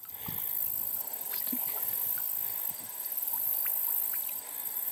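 A chorus of summer insects in streamside grass, a steady, very high-pitched drone with scattered short chirps and ticks; it fades in over the first half second.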